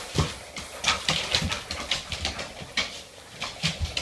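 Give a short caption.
A springer spaniel and a black lab play-wrestling on a hardwood floor: claws clicking and scrabbling, and paws knocking, in a quick, irregular patter.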